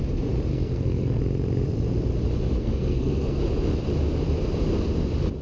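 BMW R80 air-cooled flat-twin motorcycle engine running steadily under way, heard from on the bike with the rush of riding at speed. The sound drops off abruptly near the end.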